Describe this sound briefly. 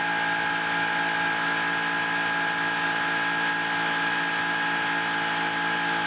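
Countertop blender running steadily at high speed, blending a thick paste, with a steady whine.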